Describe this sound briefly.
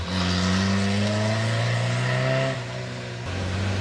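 Competition car engine revving hard on a slalom run, its pitch climbing and dropping again and again as the car accelerates, brakes and changes gear between the cones, with tyre noise on the loose surface.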